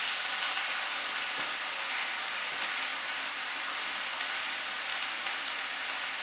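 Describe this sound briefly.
Chicken pieces sizzling as they sear in hot oil in a skillet: a steady frying hiss.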